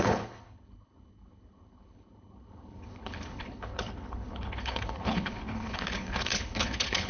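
A sharp clack as a smartphone drops flat onto a hard table, then a run of small irregular clicks and rubbing as a hand handles a plastic toy train engine on the table top, building from about two seconds in.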